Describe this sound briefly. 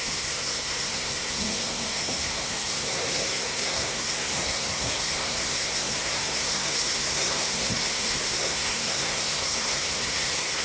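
Waterfall rushing in a steady, unbroken hiss of falling water, with faint distant voices under it.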